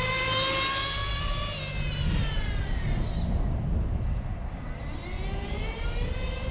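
HPI WR8 nitro RC car's G3.0 engine at high revs, a high-pitched whine that climbs in pitch as the car accelerates away, fades out by about three and a half seconds in, then climbs again as the car runs back toward the microphone near the end. Wind rumbles on the microphone underneath.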